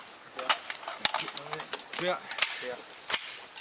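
Rifle actions clicking and clacking irregularly as several cadets work their cocking handles and dry-fire during an unload drill, about half a dozen sharp metallic clicks. Voices call 'clear' between them.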